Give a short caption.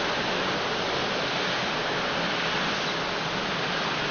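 Jet airliner engines of an Airbus A320-200 on a wet runway.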